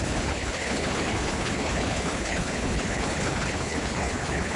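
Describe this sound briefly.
Steady rush of an artificial waterfall's water cascading over boulders into the canal below.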